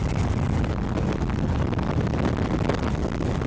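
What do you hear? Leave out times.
Strong storm wind buffeting the microphone: a loud, steady rumble.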